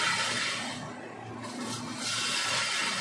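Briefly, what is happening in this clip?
Wood lathe spinning a long wooden post while a hand-held turning chisel cuts into it.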